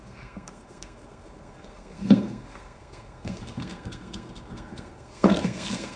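Pencil scratching as it draws a line along a small wooden square on a plywood board. A sharp knock comes about two seconds in, and near the end a louder rustle and knock as the wooden square is moved away across the bench.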